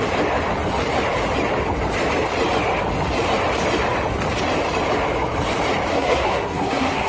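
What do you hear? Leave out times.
Passenger train coaches rolling over the track directly above: a loud, steady rumble of wheels on rails with repeated wheel clatter.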